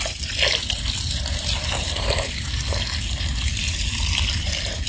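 Water from a garden hose running steadily into a metal bowl of freshly picked spinach leaves, rinsing them.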